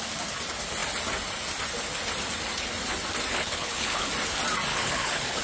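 Heavy storm downpour pounding down, a dense steady hiss of countless small drops striking the ground and nearby surfaces, starting just after a brief dropout at the very beginning.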